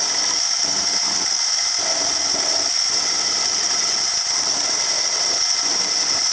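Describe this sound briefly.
Milling machine running with an end mill facing the underside of a model-engine crank web: a steady high-pitched whine over the irregular rasp of the cut.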